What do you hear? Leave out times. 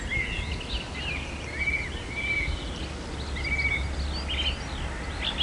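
Songbirds chirping and trilling with short repeated calls in quiet open country.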